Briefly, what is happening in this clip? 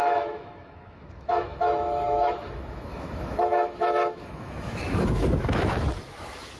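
Passenger train cars rolling along the rails with a steady rumble. After an abrupt break, a train horn sounds in a series of about seven short blasts.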